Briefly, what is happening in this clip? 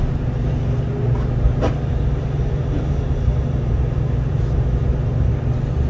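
A 5,000-watt Jupiter power inverter switched on and running under load: a steady low electrical hum.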